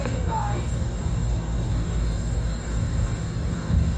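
Steady high-pitched insect chorus of crickets over a low rumble, with brief faint voices in the first second.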